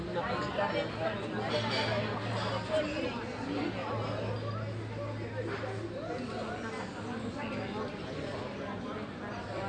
Sevilla, Provinz Sevilla, Spanien - Sevilla - street cafe - morning atmosphere
At a street cafe on a sunday morning - the sound of people talking while having their breakfast - cars and motorcycles passing by.
international city sounds - topographic field recordings and social ambiences